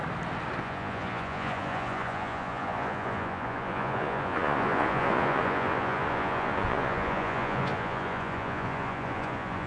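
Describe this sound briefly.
Beach ambience.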